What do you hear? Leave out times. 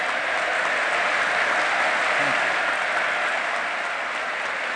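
A large audience applauding.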